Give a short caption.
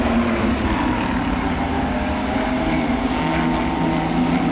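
Race car engine running hard at high revs, loud and continuous, its pitch holding nearly steady with small shifts.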